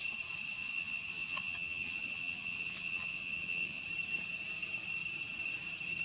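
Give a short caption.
Insect chorus of crickets or cicadas, a steady high-pitched drone held on a few fixed pitches.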